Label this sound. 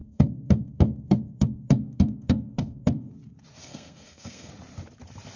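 ice chipper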